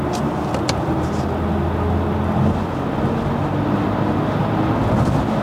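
Cabin noise inside a BMW i4 eDrive40 electric sedan accelerating at highway speed: steady tyre and road rush with a low hum and no engine note.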